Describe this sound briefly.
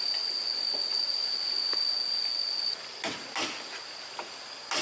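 A steady high insect trill.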